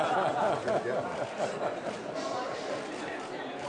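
A small group laughing and chatting in a room, loudest right at the start and then dying down to murmured talk.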